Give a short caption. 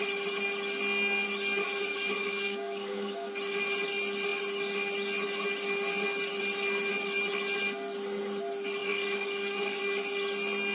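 Chencan CNC router spindle milling an aluminium plate with an end mill: a steady high whine with gritty cutting noise.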